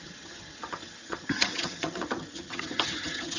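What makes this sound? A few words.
hose clamp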